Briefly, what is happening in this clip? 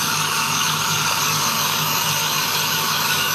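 Wire EDM machine cutting in its water-filled work tank, heard from under the water: a steady hiss of flushing water and spark erosion over a constant hum and a thin high tone.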